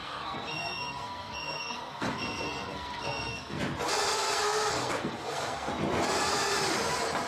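Scania R620 8x8 RC model truck's sound module tipping the body: four short warning beeps about a second apart, then two louder bursts of truck sound, each about a second long.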